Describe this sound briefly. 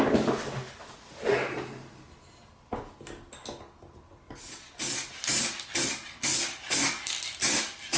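Aerosol spray can of paint or clear coat being shaken hard to mix it.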